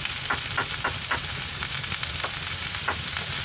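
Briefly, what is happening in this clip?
Food sizzling steadily in a hot pan, with sharp clicks and taps scattered through it in small clusters.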